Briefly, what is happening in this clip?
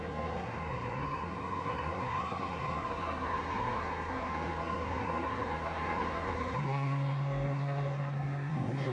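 Vehicle engines running at steady road speed with road noise, the engine drone holding a steady pitch and shifting several times.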